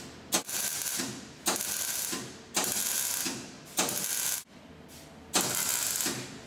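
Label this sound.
welder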